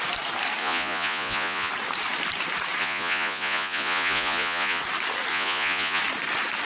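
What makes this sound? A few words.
applause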